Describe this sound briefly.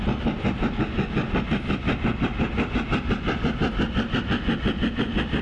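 LMS Class 5MT 'Black 5' two-cylinder 4-6-0 steam locomotive working hard with a passenger train, its chimney exhaust beating in a rapid, even rhythm.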